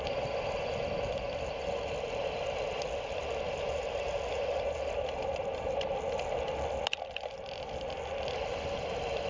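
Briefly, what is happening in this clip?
Steady rush of wind and road noise on a handlebar-mounted action camera of a road bike riding over asphalt.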